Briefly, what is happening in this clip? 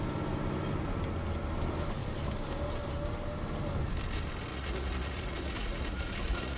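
Cabin sound of an MCI D4500 coach: its Detroit Diesel Series 60 engine and Allison B500R automatic transmission running with a steady low rumble.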